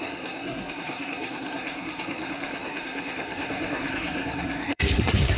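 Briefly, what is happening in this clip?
John Deere Gator utility vehicle's engine idling steadily.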